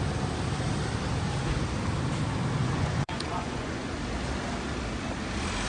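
Steady outdoor street noise with a low hum of vehicle traffic. It breaks off for an instant a little past halfway, then carries on.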